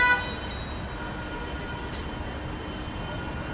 Arc de Triomphe, Paris
Traffic, car horns, people
Paris, France, 24 July 2010